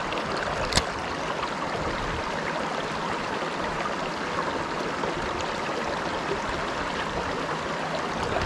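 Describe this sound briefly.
Steady rush of a shallow trout stream running over rocks.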